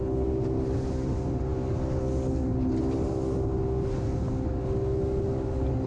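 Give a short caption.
A center-console fishing boat's engine running steadily at cruising speed.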